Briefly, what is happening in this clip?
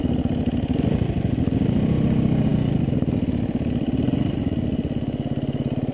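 Dirt bike engine running at low trail revs, heard close up from the rider's helmet.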